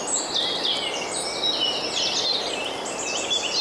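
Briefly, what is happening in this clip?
Many songbirds singing at once, overlapping chirps, warbles and fast repeated-note trills, over a steady low rushing background.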